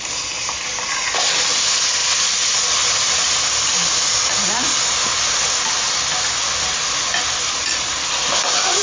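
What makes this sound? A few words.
frying food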